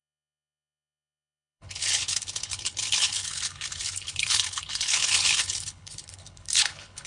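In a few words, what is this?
foil wrapper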